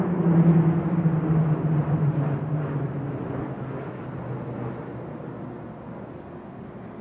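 Twin-turboprop E-2D Advanced Hawkeye aircraft flying overhead in formation: a steady propeller drone, loudest about half a second in, that drops in pitch as the aircraft pass and then fades as they fly away.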